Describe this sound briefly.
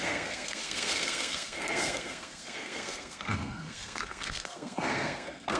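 Out-of-breath panting from a mountain biker after a crash.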